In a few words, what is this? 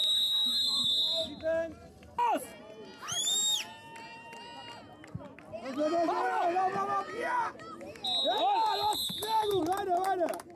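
whistle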